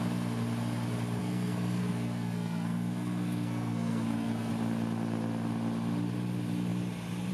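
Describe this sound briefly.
Heavy diesel engine running at a steady speed under load.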